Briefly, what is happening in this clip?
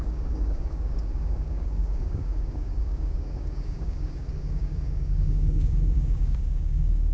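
Jeep Wrangler TJ's 4.0-litre inline-six running while driving, heard from inside the cabin with road noise.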